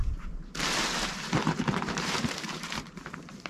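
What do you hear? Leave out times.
Plastic bags rustling and crinkling as plush toys are pulled from a bag.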